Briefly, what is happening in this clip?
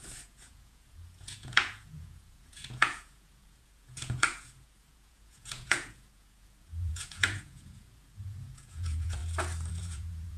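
Needle pricking sewing holes through folded paper along the crease, with the paper rustling.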